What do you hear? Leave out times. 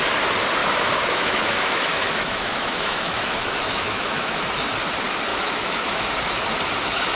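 Shallow creek water running over rocks.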